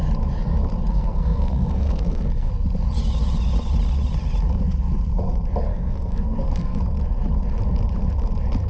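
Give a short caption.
Steady wind rumble and riding noise on a bike-mounted camera's microphone while racing a bicycle off-road.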